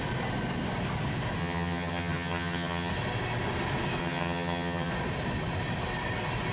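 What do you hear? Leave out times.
Empty coal gondolas of a unit freight train rolling past: a steady, unbroken rumble of steel wheels on the rails. A few faint, steady high tones ride over it.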